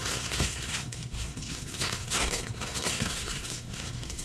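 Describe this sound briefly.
Foil trading-card pack wrappers crinkling and tearing as card packs are torn open and handled, in a steady run of irregular crackles.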